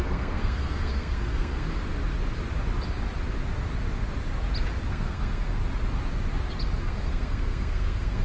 Lotus Pond, Kaohsiung - Standing beside the pool
Sound water-skiing facilities, Birdsong, The sound of water, Traffic Sound
Zuoying District, 新庄仔路2號, 15 May 2014, ~11:00